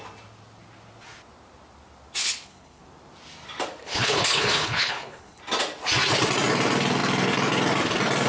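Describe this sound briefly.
Predator 212 single-cylinder four-stroke engine with a Mikuni carburetor, running on alcohol, being pull-started: several rope pulls.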